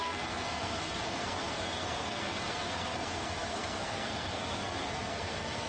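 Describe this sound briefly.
Diesel train locomotives rumbling steadily.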